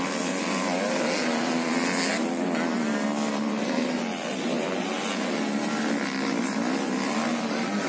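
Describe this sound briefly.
Several motocross bikes' engines revving together as the riders race over the track, the pitch of each rising and falling with the throttle.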